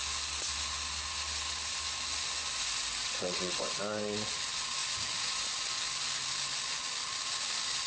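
A powered-up ionocraft lifter's high-voltage corona discharge makes a steady hiss over a faint low hum. One sharp snap comes under a second in. A brief voice sound is heard a little before the middle.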